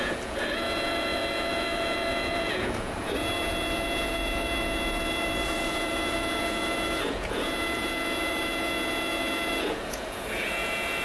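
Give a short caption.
CNC mill axis stepper motors whining while jogged at a steady speed, one axis after another. The steady whine is made of several tones together and comes in five runs, each cut off by a brief pause as the jog key changes, with a slightly different pitch from run to run.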